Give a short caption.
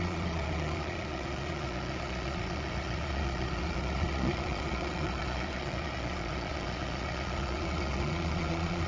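John Deere compact utility tractor's diesel engine running steadily at low revs while its front-loader bucket is tilted forward to dump sand.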